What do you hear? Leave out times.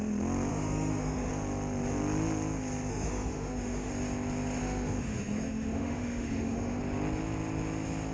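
Polaris Scrambler XP1000 quad's twin-cylinder engine running hard off-road, its pitch rising and falling over and over as the throttle opens and closes.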